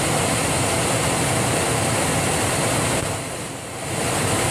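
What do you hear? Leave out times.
Steady airliner cabin noise in cruise flight: a constant rush of engine and airflow over a low hum.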